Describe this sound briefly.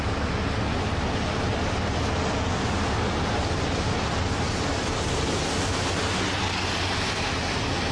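Loud, steady rushing noise of passing road vehicles.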